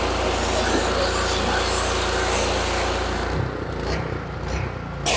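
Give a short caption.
Gas pressure washer engine running steadily with the hiss of its high-pressure water spray blasting a mower deck.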